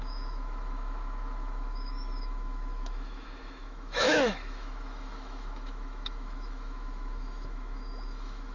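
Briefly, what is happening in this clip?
Steady running noise of a car on the road, heard from inside the cabin.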